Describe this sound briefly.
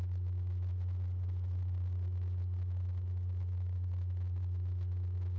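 Cabin drone of a DHC-8-Q400 turboprop airliner heard at a seat beside the propeller during the climb-out. It is a loud, steady low hum from the propeller, with fainter steady higher tones and a hiss of airflow above it.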